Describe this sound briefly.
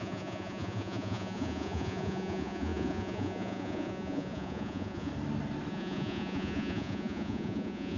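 Sea Ray express cruiser running at planing speed, its engines humming steadily under the hiss of hull spray and wake.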